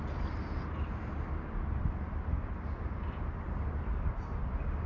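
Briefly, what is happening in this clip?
Steady outdoor background noise with a strong low rumble and a few faint, short, high chirps.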